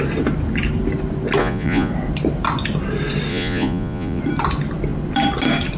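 Wooden chopsticks stirring ramyeon noodles in a ceramic bowl, making scattered light clicks and taps against the bowl, with a couple of louder knocks near the end.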